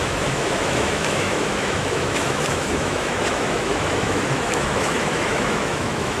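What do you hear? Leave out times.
Rushing, churning water of a river-rapids ride channel swirling around the raft, with wind buffeting the microphone.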